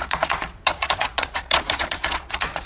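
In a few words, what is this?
clicking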